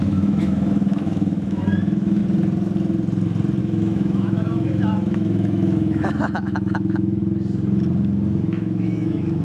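A motor vehicle engine running steadily, a loud unchanging low hum, with voices over it. The hum stops abruptly at the end.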